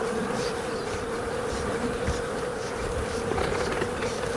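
Honeybee colony buzzing around an open hive: a steady, even hum of many bees during a frame inspection.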